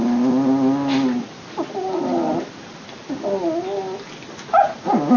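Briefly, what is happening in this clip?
Young Samoyed puppies, about two and a half weeks old, whining and squeaking.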